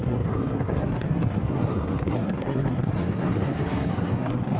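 Loud wind rush on the microphone over the rumble of The Voyage wooden roller coaster's train running at speed on a rain-wet track, where low friction makes it run very fast.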